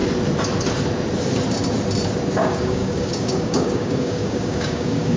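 Room noise with a steady faint hum and scattered light clicks and rustles, as of paper worksheets being handled.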